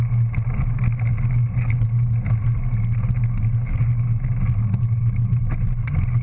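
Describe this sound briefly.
A small motor drones at a steady pitch while the ride rolls along, over the hiss of the tyre on pavement.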